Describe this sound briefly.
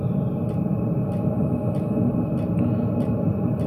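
2 kW Chinese diesel air heater running steadily: a continuous hum from its combustion blower and burner.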